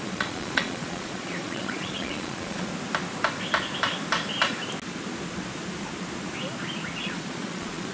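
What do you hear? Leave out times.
Sharp knocks of wood on wood from building a timber house frame.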